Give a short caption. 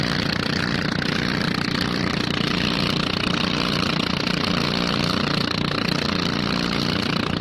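Engines running loudly and steadily.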